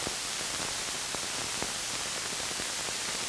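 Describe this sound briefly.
Steady hiss of an old film soundtrack.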